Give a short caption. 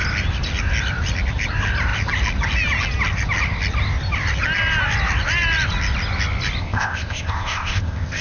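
A flock of birds calling over and over, many short overlapping calls, over a steady low rumble.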